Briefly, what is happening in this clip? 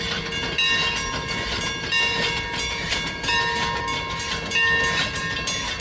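Narrow-gauge passenger cars rolling across a road grade crossing with a low steady rumble.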